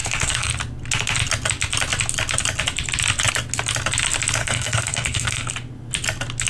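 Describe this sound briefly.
Fast typing on a Razer BlackWidow X Ultimate mechanical keyboard with Razer Green clicky switches.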